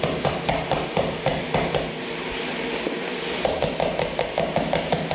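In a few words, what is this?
cream pack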